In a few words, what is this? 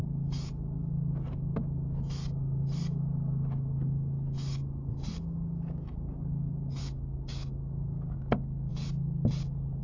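spray paint can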